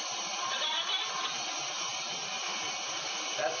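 A hookah dive air compressor runs steadily, feeding air into the sealed wooden hull for its pressure test, heard inside as a constant hiss and drone.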